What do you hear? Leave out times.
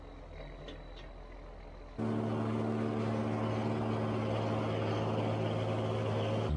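Tractor engine running under load while a bale processor shreds a bale and blows bedding into a barn.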